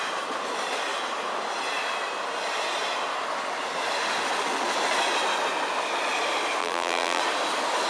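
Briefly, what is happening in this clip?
Freight cars of a long FEC train rolling past close by: the steady rumble and rattle of steel wheels on rail, with rhythmic clicks as the wheelsets cross rail joints.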